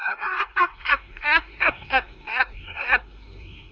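A quick run of about nine short, high, squawking animal-like calls over the first three seconds, then a faint high thin tone near the end.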